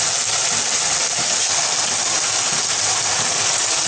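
Chicken, capsicum and tomato masala sizzling steadily in a wok, with a light tap about one and a half seconds in. It grows louder at the very end as the boiled macaroni goes into the pan.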